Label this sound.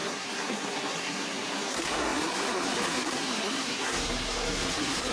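rain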